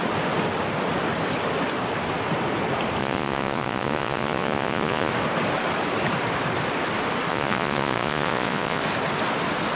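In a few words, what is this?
river rapids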